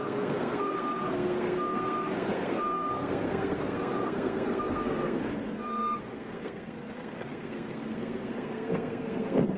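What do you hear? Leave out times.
JCB backhoe loader's diesel engine running under load, its pitch dropping and rising again as the machine works.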